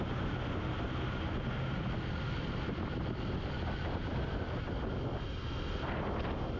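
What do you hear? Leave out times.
Motorcycle running steadily at road speed, with wind rushing on the rider's microphone.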